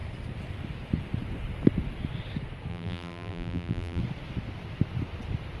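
Wind rumbling on the microphone, with scattered soft thumps and rustles as a handheld camera is carried through leafy woodland undergrowth.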